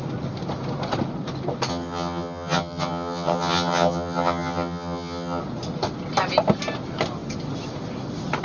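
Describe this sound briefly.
Airbus A350 cabin at the gate: a steady low hum from the aircraft, with passengers' voices in the background and scattered clicks and knocks.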